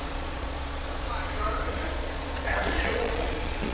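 A steady low hum with a fainter steady tone above it, under faint, indistinct voices in the room. No thuds or impacts stand out.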